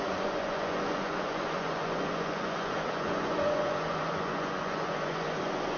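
Steady running noise of a diesel train's engine, heard from inside the driver's cab.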